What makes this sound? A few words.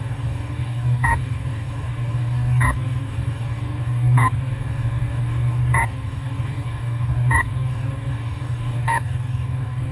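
brushless motor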